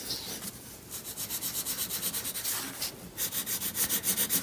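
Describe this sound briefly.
Wax crayon rubbing on paper in quick back-and-forth shading strokes, faint and scratchy, with a few brief pauses. The crayon is being pressed lightly for pale shading.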